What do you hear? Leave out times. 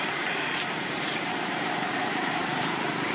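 Steady rushing background noise of the kind passing road traffic makes.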